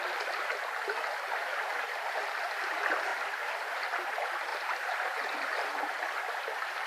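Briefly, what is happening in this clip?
Shallow brook flowing steadily over riffles: an even, unbroken rush of water. Faint high chirps come through a few times.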